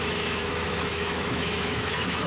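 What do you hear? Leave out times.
Doosan DX140 crawler excavator travelling over broken rock: its diesel engine runs steadily under a constant whine while the steel tracks clatter over the stones.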